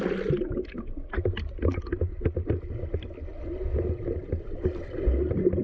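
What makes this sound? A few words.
water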